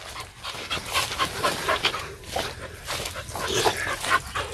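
A dog panting faintly.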